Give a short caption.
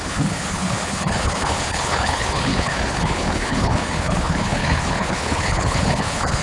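Class 166 Network Turbo diesel multiple unit running along the platform close by: diesel engine and wheels on the rails.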